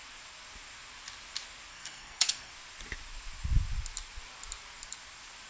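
Computer keyboard and mouse clicks as a value is typed in: scattered clicks, a sharper one about two seconds in, and a quick run of key taps between three and a half and four and a half seconds in. Just before that run comes a dull low thump, the loudest sound.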